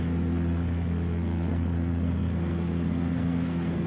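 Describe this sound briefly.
Propeller airplane's engines and propellers heard from inside the cabin in cruise.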